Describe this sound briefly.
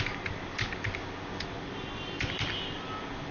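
Computer keyboard being typed on slowly: about a dozen separate, irregularly spaced key clicks.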